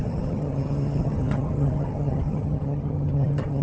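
Tyne and Wear Metro train running, heard from inside the carriage: a steady low rumble, with two brief sharp ticks about one and a half seconds in and again near the end.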